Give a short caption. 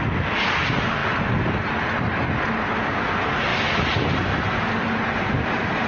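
Steady rushing tyre and wind noise of a vehicle driving at motorway speed.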